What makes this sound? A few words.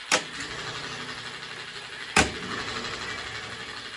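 hand tools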